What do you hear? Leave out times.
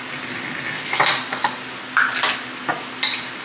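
Kitchenware handled at a counter: a metal spoon and a glass instant-coffee jar and glass mug clinking and clattering in short, irregular knocks, in two clusters, over a steady low hum.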